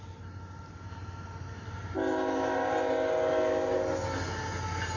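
Diesel freight locomotive's air horn sounding one steady blast of about two seconds, starting about two seconds in, over the low rumble of the approaching train.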